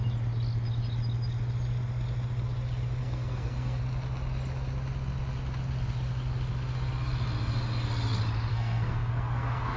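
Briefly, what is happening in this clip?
Small gasoline engine of a 52-inch commercial walk-behind mower running at a steady speed, a constant low hum, freshly serviced with new oil and filters.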